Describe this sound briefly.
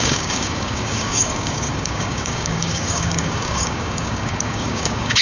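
Small songbirds feeding on seed on the ground: scattered short, high chirps and ticks.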